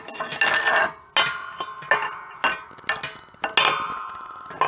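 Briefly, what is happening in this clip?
Steel plate and rebar broach clanking and clinking against the steel press blocks of a shop press as the freshly punched plate is handled, a dozen or so sharp metal knocks, some leaving a short ring.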